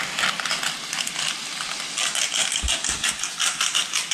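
Hand-twisted pepper grinder cracking peppercorns over the pan: a rapid run of crisp crunching clicks, faint at first and denser and louder from about halfway.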